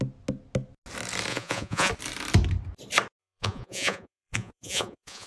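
Three quick taps on a whole watermelon, then a knife cutting through its rind and flesh, first in one long crunchy stroke and then in several short separate cuts.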